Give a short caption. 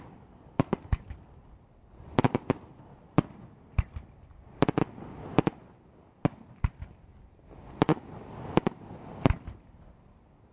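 Aerial firework shells bursting in quick succession during a professional display.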